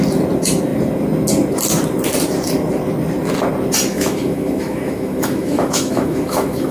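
Close-miked eating sounds from a person eating rice and curry with their hand: chewing with irregular short mouth clicks and smacks, and fingers working the rice on the plate.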